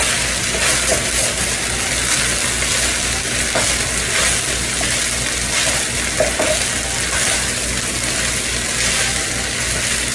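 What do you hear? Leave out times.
Chicken fried rice sizzling in an electric skillet as a wooden spatula stirs and scrapes through it: a steady sizzle with frequent short scraping clicks.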